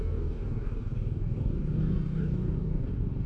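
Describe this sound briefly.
Steady engine hum and road noise of a motor vehicle travelling along a road.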